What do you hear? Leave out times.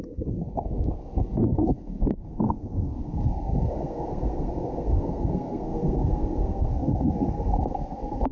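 Muffled underwater sound of a fast-flowing river stream, picked up by a submerged GoPro in its waterproof housing: a low, steady rushing and gurgling of the current with occasional sharp knocks.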